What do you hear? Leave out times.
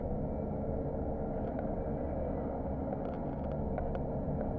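Steady running noise of a bus moving through city traffic.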